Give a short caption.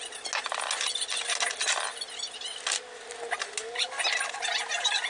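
Close handling noises of small parts on a wooden workbench: light clicks, taps and scrapes from a screwdriver, a small wooden block, a cork and a plastic bottle cap.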